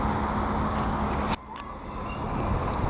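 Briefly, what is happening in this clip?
City street traffic noise: passing vehicles with a steady low hum underneath.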